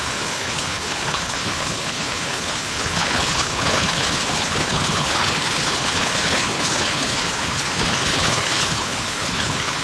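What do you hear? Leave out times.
Heavy rain and hail pelting down in a storm: a dense, steady hiss with occasional sharp ticks of hailstones, swelling in strength a few times.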